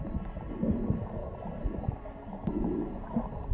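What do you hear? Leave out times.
Shallow seawater heard underwater: muffled gurgling and rumbling sloshes.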